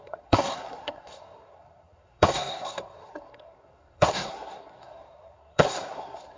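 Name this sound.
pistol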